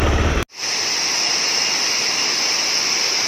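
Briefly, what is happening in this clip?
Motorcycle running at low speed on a rough gravel road, a steady low rumble.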